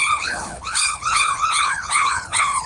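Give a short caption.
German Shorthaired Pointer puppies whining and yelping.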